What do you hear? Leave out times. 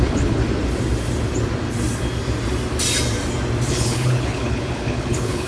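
Double-stack intermodal container train's well cars rolling past: a steady, loud rumble of steel wheels on rail, with short high-pitched wheel squeals breaking through a few times.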